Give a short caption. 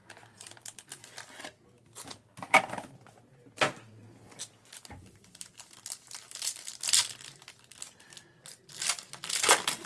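A trading-card hobby box being handled and a sealed foil card pack crinkling and tearing as it is ripped open by hand. Irregular crackles throughout.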